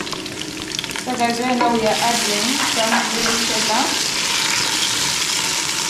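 Chopped onions and green pepper sizzling in hot oil in a pot, stirred and scraped with a wooden spatula; the sizzle grows stronger about two seconds in.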